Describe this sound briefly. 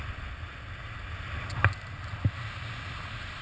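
Wind rushing over the microphone of a camera carried by a paraglider in flight: a steady noise, broken by several short, sharp knocks.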